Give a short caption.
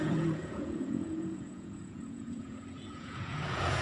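Background of passing road traffic, engines swelling and fading several times, with a bird calling now and then.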